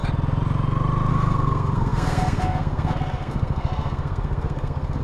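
A vehicle's engine running steadily at low speed, with an even, rapid low pulse.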